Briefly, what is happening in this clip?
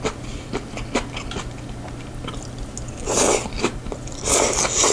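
Close-miked eating of rice noodles and fresh lettuce: steady wet chewing and crunching, broken by several louder slurps of noodles spread through.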